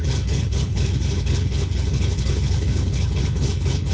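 Cammed Chevrolet Camaro SS V8 idling loudly through a custom 3-inch exhaust, straight-piped from the headers back with only Flowmaster mufflers. The idle has an uneven, choppy lope of a few pulses a second from the aftermarket camshaft.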